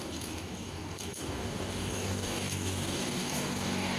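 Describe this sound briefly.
Small metal tools and parts clinking against each other and the concrete floor.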